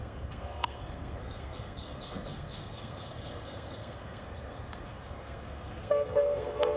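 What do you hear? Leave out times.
Amtrak passenger train's locomotive horn on approach.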